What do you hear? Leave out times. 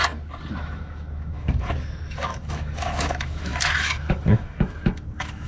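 Hand tools and loose metal parts clicking, tapping and scraping against metal under a truck's hood while fasteners are worked off.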